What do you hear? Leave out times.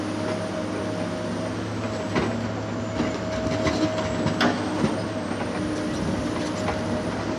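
Heavy diesel demolition excavator running steadily under load.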